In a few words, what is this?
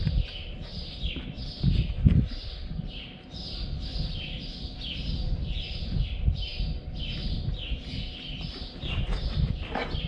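bird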